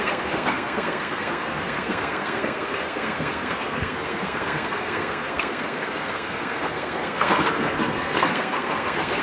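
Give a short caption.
Fast-flowing floodwater rushing past: a steady, loud roar of water.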